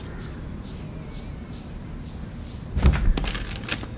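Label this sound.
refrigerator door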